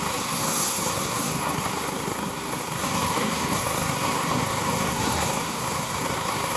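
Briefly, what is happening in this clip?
Airbus H135 air-ambulance helicopter running on the ground with its rotor turning ahead of take-off: a steady turbine and rotor noise with a thin high-pitched whine.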